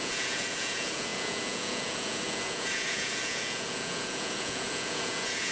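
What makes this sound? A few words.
milling machine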